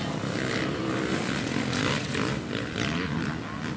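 Several motocross dirt bikes racing past at once, their engines revving up and down through the gears as they accelerate.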